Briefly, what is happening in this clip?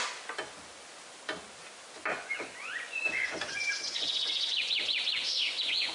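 A few sharp wooden knocks.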